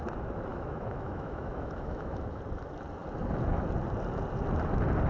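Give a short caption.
Off-road electric skateboard rolling on wet asphalt.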